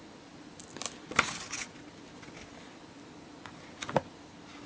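Pages of a hardcover book being handled and turned: a few faint, short papery rustles and clicks, in two clusters about a second in and again near the end.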